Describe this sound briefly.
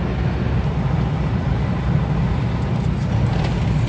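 Steady road and engine noise of a Mahindra Scorpio SUV driving along a highway, heard from inside the cabin.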